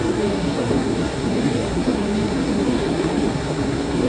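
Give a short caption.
Steady background hiss with a faint low hum, unchanging throughout, with no distinct sounds standing out.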